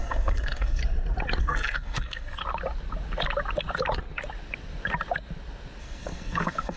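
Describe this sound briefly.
Water sloshing and splashing around a camera held at the surface of a pool, with a person swimming close by: many irregular splashes and gurgles over a low watery rumble.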